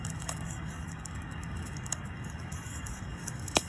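Hand trowel digging and scraping through wood-chip mulch and soil, with faint crackling. Two sharp clicks come close together near the end.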